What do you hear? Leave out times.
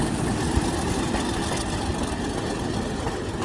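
Class 37 diesel locomotive with its English Electric V12 engine.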